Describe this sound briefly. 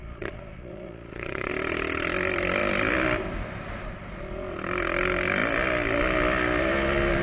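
Motocross dirt bike engine heard up close, revving hard in repeated surges as the throttle is opened and closed.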